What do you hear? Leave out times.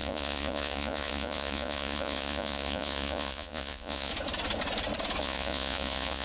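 Six-cylinder shunting-locomotive diesel engine running steadily with its exhaust manifold removed, each cylinder firing straight out of its open exhaust port in a rapid, even train of pulses. It is being run this way to check whether newly fitted experimental piston rings throw oil.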